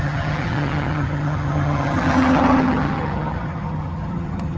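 Road traffic beside the sidewalk: a car passing, its engine and tyre noise swelling to a peak a little over halfway through and then fading, over a steady low hum of traffic.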